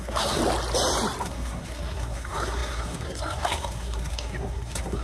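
Pool water trickling and lapping as a swimmer comes up from underwater and stands, water running off him, over a steady low hum.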